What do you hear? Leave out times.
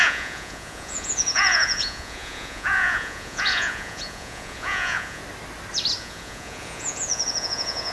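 Crows cawing.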